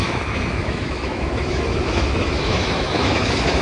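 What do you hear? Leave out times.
Double-stack intermodal well cars rolling past, with a steady noise of steel wheels running on the rails.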